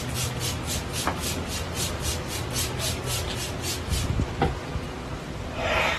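Hand-pumped plastic trigger spray bottle misting water onto potting soil in a quick run of short squirts, about five a second, stopping about four seconds in. Near the end comes a short rustle of a hand patting the damp soil down.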